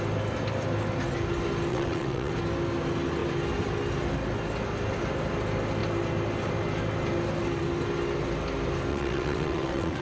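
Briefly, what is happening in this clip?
Farm tractor engine running steadily, heard from inside the cab, with a constant low hum while the tractor pulls a hiller along the crop rows.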